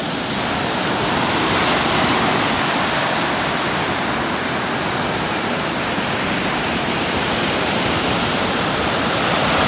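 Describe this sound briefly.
Pacific surf breaking and washing up a sandy beach: a steady rush of white water that swells louder several times as waves come in.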